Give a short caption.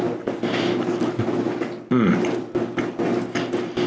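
Latex-gloved fingers rubbing and crumbling a filled nut pastry, a dense run of small crackles over a steady low hum.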